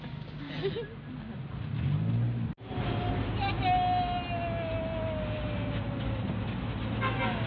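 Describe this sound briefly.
A vehicle's engine droning steadily, heard from inside its rear passenger cabin as it drives.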